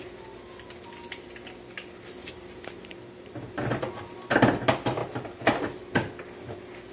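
Handling noise from unscrewing the plastic fill-hose cap inside a dishwasher's stainless-steel tub: light scrapes and clicks, then a cluster of louder knocks in the middle.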